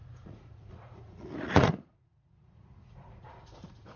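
A camera tipping over and landing with a single loud thud just before two seconds in, after some faint handling rustle over a low steady hum; it is quieter after the knock.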